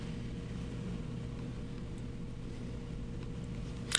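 Steady low hum with a faint, thin higher tone above it: background room noise with no distinct events.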